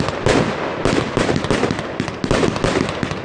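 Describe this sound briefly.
Midnight Wolf 200-shot firework cake firing.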